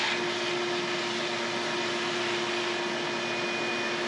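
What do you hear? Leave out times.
Shop-Vac wet/dry vacuum running steadily with a high whine, its hose nozzle worked around inside a tire.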